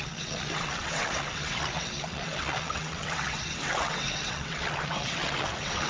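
Small waves lapping and splashing at the water's edge in soft irregular swells, the strongest about three and a half seconds in, over a steady low hum.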